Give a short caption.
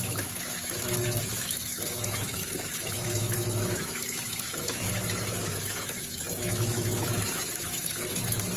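Electrolux Perfect Wash Turbo LT12F top-loading washing machine agitating in the final stage of its rinse.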